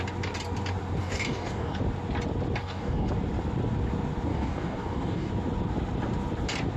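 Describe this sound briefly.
Twin Honda outboard motors running as a boat pulls away from the pontoon.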